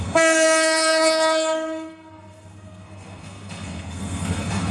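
Diesel locomotive's air horn sounding one long blast of about a second and a half on a single steady note. The locomotive's engine rumble then comes back in, growing louder as the train approaches.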